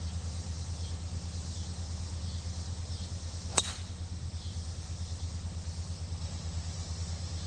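A driver strikes a golf ball off the tee: one sharp crack about three and a half seconds in, over a steady low hum.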